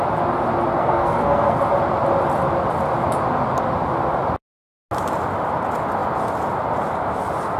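Steady outdoor background rumble, like distant road traffic. It cuts out completely for about half a second a little past halfway, then carries on.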